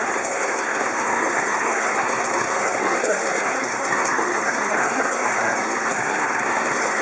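Heavy downpour during a thunderstorm: torrential rain pelting the wet road and pavement in a steady, dense hiss.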